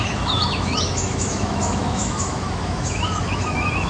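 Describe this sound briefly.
Birds chirping and twittering again and again over a steady low background hum.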